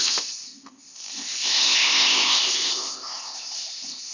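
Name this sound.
model train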